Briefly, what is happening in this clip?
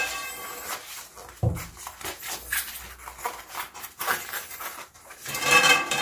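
Gloved hands handling a rubber bicycle tyre and inner tube, rubbing and rustling in short irregular bursts while the tube is worked into the tyre.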